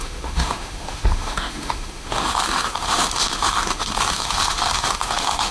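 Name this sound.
plastic bag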